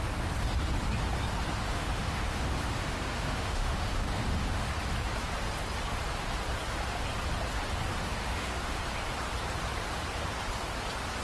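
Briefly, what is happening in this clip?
Steady rain falling, an even hiss of many drops.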